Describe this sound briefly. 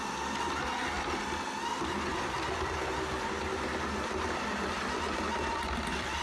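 Shark ION RV700 robot vacuum running, its motor giving a steady whine over a low rumble as it cleans across tile and carpet. Scattered clicks and knocks come through.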